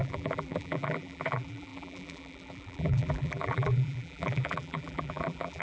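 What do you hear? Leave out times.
Muffled underwater recording through a GoPro's sealed housing on a deep-drop rig: irregular sharp clicks and knocks.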